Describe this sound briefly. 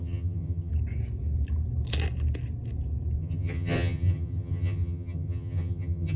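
A person chewing and biting a mouthful of food, with many small wet mouth clicks, over a steady low hum.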